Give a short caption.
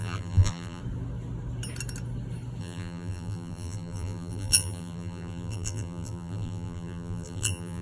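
A few short clicks and clinks as a brass faucet valve body, its cartridge and black cap are handled and fitted together.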